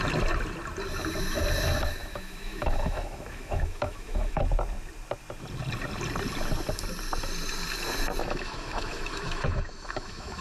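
Underwater sound of a scuba dive picked up by a GoPro in its waterproof housing: a steady low rumble of water with scattered short knocks and clicks.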